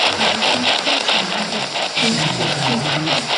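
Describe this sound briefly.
Playback of a noisy field recording.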